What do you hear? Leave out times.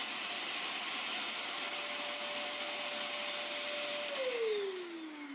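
Dyson vacuum cleaner's roughly 1400-watt motor switched on.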